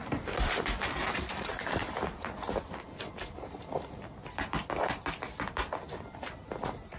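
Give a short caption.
Cat scrabbling, kicking and clawing at a fabric cushion cover on tatami mats: irregular bursts of cloth rustling and scratchy clicks of claws.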